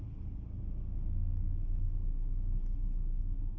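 Low, steady rumble of a moving car heard from inside the cabin, engine and road noise together. It grows louder about half a second in and eases off near the end.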